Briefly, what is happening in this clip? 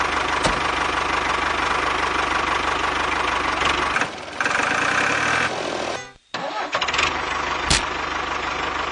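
A tractor-style engine running steadily.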